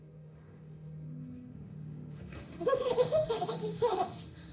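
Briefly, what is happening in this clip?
Baby laughing.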